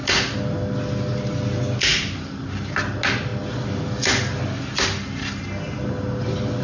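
Kitchen knife chopping potatoes: about five sharp knocks at uneven intervals.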